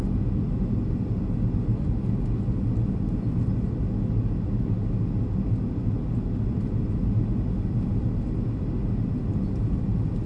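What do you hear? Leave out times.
Cabin noise inside a Boeing 737-300 airliner descending on approach with flaps extended: a steady low rumble of its CFM56-3 engines and the rushing air, heard from a window seat over the wing.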